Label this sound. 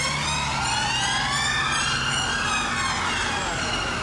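siren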